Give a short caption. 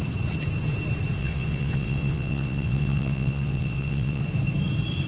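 Steady high insect drone, two held pitches without a break, over a constant low rumble.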